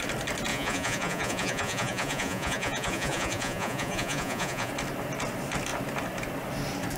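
Computer keyboard's Delete key being pressed rapidly and repeatedly, a fast run of clicks that thins out near the end, to get into the BIOS setup while the PC boots.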